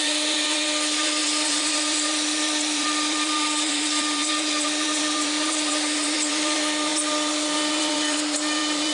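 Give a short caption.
Lih Woei LH-8101 CNC wood router running, a steady hum held at one unchanging pitch over a hiss.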